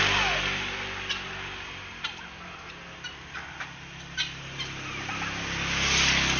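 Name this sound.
turkey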